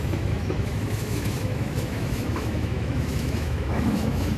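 A steady, loud low rumble with a few faint knocks.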